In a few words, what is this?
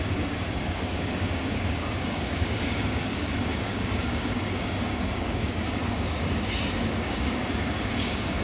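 train horn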